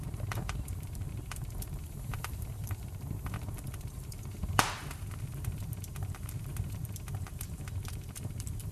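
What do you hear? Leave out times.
Open fire burning with a steady low rumble and dense crackling, broken by several louder pops.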